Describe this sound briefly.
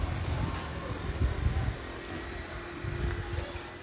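Low rumble of a motor vehicle engine running with a faint steady hum, slowly fading away.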